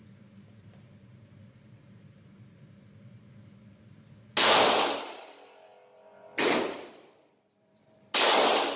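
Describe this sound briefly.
Slow, single-action shots from a Rock Island AL9.0 9mm revolver firing Armscor 115-grain rounds in an indoor range.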